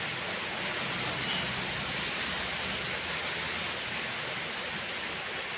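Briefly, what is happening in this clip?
Heavy rain pouring steadily onto puddled, flooded ground, a dense even hiss of drops splashing.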